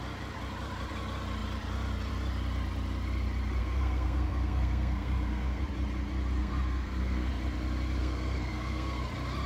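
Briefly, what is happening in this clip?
Triumph Tiger 800 XC's three-cylinder engine idling.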